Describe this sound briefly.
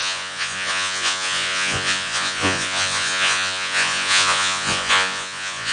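Hailstones striking hard surfaces: a dense, continuous clatter of small impacts with a few heavier knocks scattered through.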